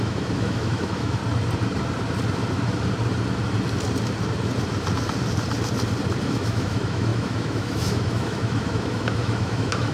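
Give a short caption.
Steady low hum and hiss in a kitchen as a pot of chicken boils in water and ghee on the cooktop, with a few faint clicks.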